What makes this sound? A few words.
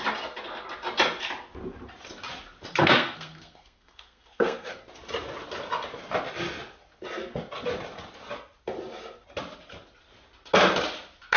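power drill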